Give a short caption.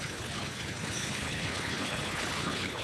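City street traffic heard from inside a moving car: a steady low rumble of engine and road noise, with passing vehicles and scattered voices outside.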